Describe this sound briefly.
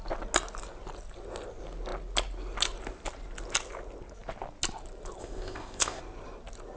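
Close-up chewing and biting sounds of rice, fish curry and cauliflower eaten by hand.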